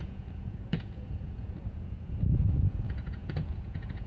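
Computer keyboard keys being pressed: a few separate clicks, with a quick run of key presses near the end. About two and a half seconds in there is a dull low thump lasting about half a second.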